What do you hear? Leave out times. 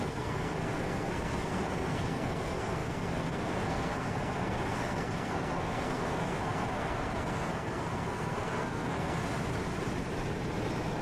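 Steady road noise of a car driving at highway speed, heard from inside the cabin: tyres on asphalt and the engine's low hum.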